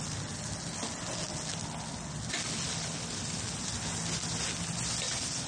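Steaks sizzling on a stainless-steel camp grill grate over a pinyon juniper wood fire, with a steady hiss broken by a few sharp clicks and crackles, the loudest a little under two and a half seconds in.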